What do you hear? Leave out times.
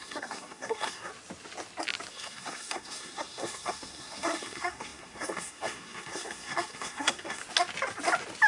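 A litter of 17-day-old puppies nursing: rapid wet suckling and smacking clicks.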